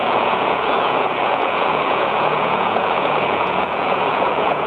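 Stadium crowd applauding steadily, heard through an old, narrow-band archival recording.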